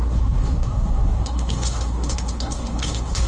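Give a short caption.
Foil trading-card pack wrappers being torn open and crinkled by hand.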